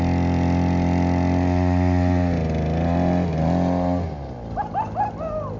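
A 50cc two-stroke mini dirt bike engine running at a steady pitch, dipping and rising with the throttle around the middle, then falling away about four seconds in as the bike rides off. A few short high chirps follow near the end.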